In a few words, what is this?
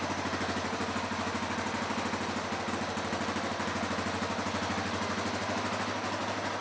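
motorcycle engine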